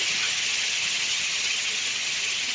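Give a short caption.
Dried meat (sukuti) with onion, green chillies and spring onion sizzling in a hot non-stick frying pan, in a steady high hiss.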